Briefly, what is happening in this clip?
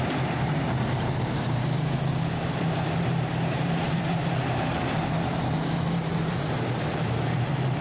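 A column of heavy military vehicles, tracked tanks and wheeled armoured carriers and missile launchers, driving past with their big engines running. The sound is a loud, steady drone.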